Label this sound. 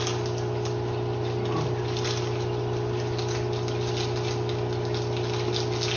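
plastic wrapper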